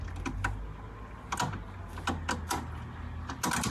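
Sharp mechanical clicks from a switch being worked to power up a Mercedes R107 instrument cluster wired to a battery: single clicks through the first part, then a quick run of them near the end. A low steady hum sits underneath.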